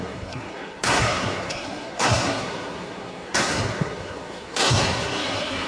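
Badminton rally: rackets striking a shuttlecock, six sharp smacks about every second and a quarter, each ringing on briefly in the large hall.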